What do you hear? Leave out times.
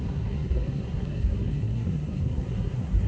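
Airliner cabin noise while taxiing: a steady low rumble of the jet engines at low power and the rolling aircraft, with a faint pulsing hum.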